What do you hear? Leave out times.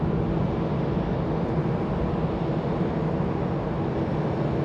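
Airbus A320 jet engines running at taxi power as the airliner rolls past close by: a loud, steady roar with a steady low hum through it.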